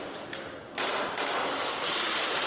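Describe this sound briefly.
Airsoft guns firing rapid full-auto bursts, a fast clatter of shots echoing in a large hall.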